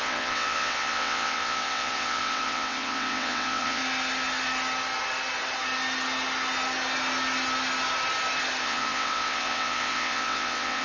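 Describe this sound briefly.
Corded electric leaf blower running steadily at one speed: a continuous rush of air with a steady motor hum.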